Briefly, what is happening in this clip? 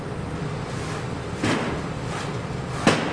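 Steady low room hum with a handful of sharp knocks and taps.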